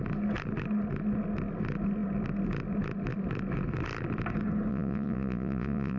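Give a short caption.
Wind rushing over the microphone of a bicycle-mounted camera while riding on a concrete sidewalk at about 10 mph, a steady low drone with many sharp clicks and rattles from the bike and mount over the rough surface.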